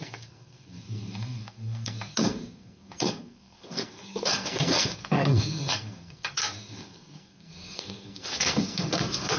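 Workbench handling noises: a few sharp knocks and clicks, the clearest about two and six seconds in, with softer rustling between, as a marking tool, a rubber recoil pad and a wooden gunstock in a vise are handled.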